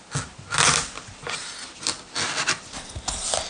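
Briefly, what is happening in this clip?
Kitchen knife working a halved raw butternut squash on a wooden cutting board: irregular crunching and scraping as seeds and stringy pulp are scooped from the cavity, with sharp knocks of the knife and squash on the board.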